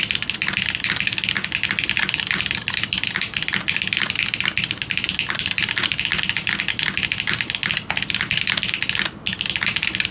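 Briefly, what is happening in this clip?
Fast, continuous typing on a 60% mechanical keyboard with Cherry switches in an aluminum case: a dense, even stream of crisp, clean keystrokes.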